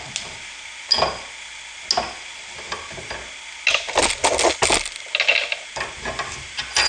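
Bench vise being worked to clamp a heavy battery cable: scattered metal clicks and clanks, a quick run of them about halfway through, then one loud clank near the end that rings briefly.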